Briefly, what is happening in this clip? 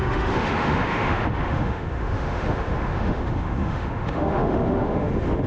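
Wind buffeting the microphone of a rider on an ENGWE M20 electric bike, over a steady hum from the moving bike that changes pitch a few times.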